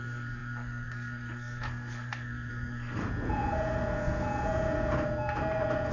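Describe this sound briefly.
E217-series train's doors closing while the car stands still.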